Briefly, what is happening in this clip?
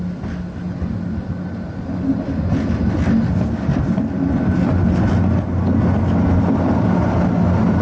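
SNCF BB 26000-class electric locomotive (BB 26037) running light, approaching and passing close by.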